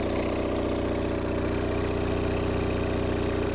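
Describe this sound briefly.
Onan MDJE diesel generator set running steadily at governed speed, its generator putting out about 60 Hz while under electrical load.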